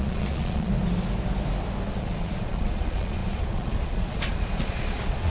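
Felt-tip marker writing a word on a whiteboard: faint scratchy strokes, then a few short clicks in the second half.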